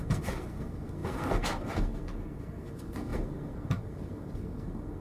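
Scattered light clicks and rustles of trading cards and plastic card holders being handled on a table, the loudest cluster about one and a half seconds in.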